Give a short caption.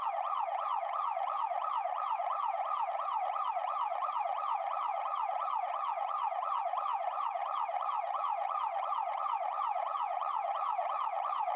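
Fire engine siren running a fast yelp: one loud tone sweeping rapidly up and down over and over at a steady rate.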